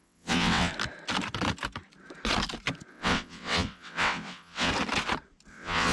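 Handling noise close to the microphone: about a dozen short, irregular scrapes and crunches as the camera is fitted to a small GoPro mount on the snow-covered front of the truck.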